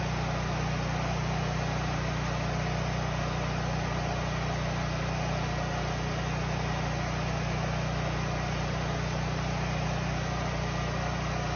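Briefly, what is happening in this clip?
Steady mechanical drone with a strong low hum.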